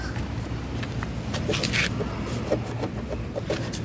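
Steady low outdoor rumble, with a few faint clicks and short high blips in the second half.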